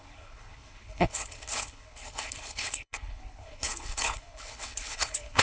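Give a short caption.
Fish being scaled and cut on a bonti, the fish drawn against the fixed steel blade. It makes repeated short rasping scrapes at irregular intervals, sometimes several in quick succession.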